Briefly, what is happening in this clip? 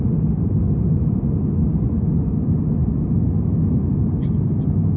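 Airbus A350-900 airliner cabin noise: a steady low rumble of engines and rushing air with no change in pitch, and a few faint clicks.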